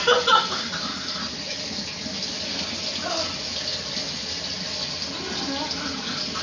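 Kitchen faucet running steadily into a stainless steel sink as someone drinks from the stream to cool a mouth burning from hot wings. Short vocal cries break in about half a second in, with more voice near the end.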